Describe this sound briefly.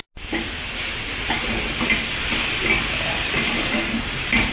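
Oyster mushrooms and onion masala sizzling in a stainless steel kadai as a steel spoon stirs them, with a few sharp clinks of the spoon against the pan.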